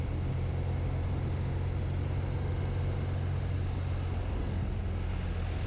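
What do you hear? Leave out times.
BMW R100 CS air-cooled flat-twin engine running steadily at road speed.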